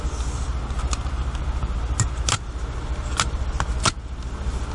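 A few sharp plastic clicks and taps as a thin interior trim strip along the windshield edge is handled, over a steady low hum.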